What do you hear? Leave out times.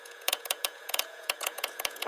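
Miller MIG welder laying tacks on sheet-metal rocker panels with argon shielding gas.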